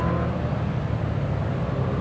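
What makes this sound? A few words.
vehicle engine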